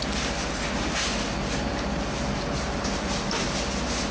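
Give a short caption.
Steady background hum with scattered light rubbing and clicking sounds.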